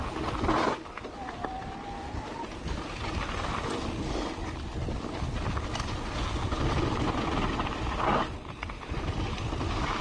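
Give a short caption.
Mountain bike ridden fast down a gravel trail: tyres crunching and the bike rattling over the bumps.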